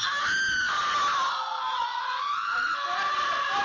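A person screaming: one long, loud, high-pitched scream that wavers slightly in pitch.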